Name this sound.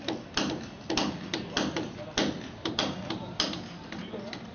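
cricket ball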